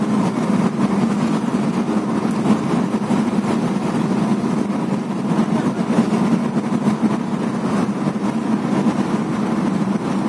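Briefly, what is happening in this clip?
Inside a moving car's cabin: steady engine and tyre noise while driving on a paved road.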